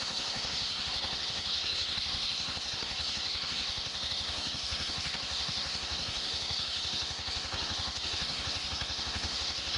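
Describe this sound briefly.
Homemade table circular saw, belt-driven by a stationary single-cylinder diesel engine, ripping lengthwise through a long coconut-wood beam. The engine runs at a steady fast beat under the continuous high hiss of the blade cutting.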